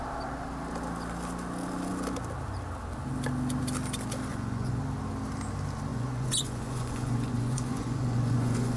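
House finch fledglings shuffling in a nest box: scattered light scratches and taps of claws on the box floor, over a steady low hum.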